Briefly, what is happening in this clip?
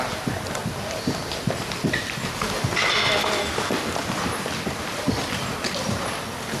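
Muffled hoofbeats of ridden horses on soft arena sand footing, irregular thuds as they pass, with two short hissy bursts.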